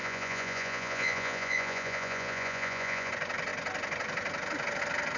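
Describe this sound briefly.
Forklift engine idling steadily.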